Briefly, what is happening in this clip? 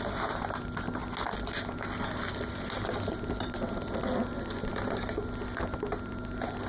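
Crinkling and crackling of a diamond painting canvas and its protective cover sheet being handled, lifted and folded back, with many scattered sharp clicks.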